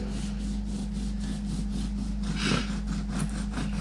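A knife sawing back and forth through the crust of a home-baked bread-maker loaf: a quick, even run of rasping strokes.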